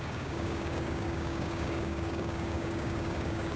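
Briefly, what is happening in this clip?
Just Aircraft Highlander light aircraft in flight, its engine and propeller droning steadily as heard inside the cockpit.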